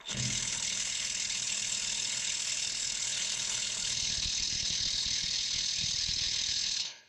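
DeWalt half-inch impact wrench hammering steadily and bloody loud for about seven seconds on a 41 mm tine nut, then stopping suddenly. The factory-tight nut does not break loose.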